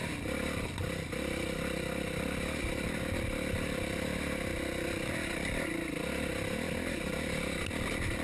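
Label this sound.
dirt bike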